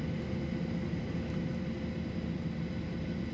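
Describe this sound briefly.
Steady jet-airliner cabin noise during the climb after takeoff: engine and airflow drone heard from a window seat, with a few constant hums over it.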